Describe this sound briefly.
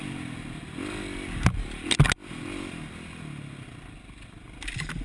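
Dirt bike engine being ridden hard, its pitch rising and falling as the throttle opens and closes, with sharp knocks and rattles now and then as the bike goes over bumps.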